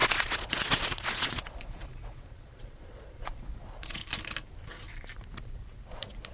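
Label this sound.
snack wrapper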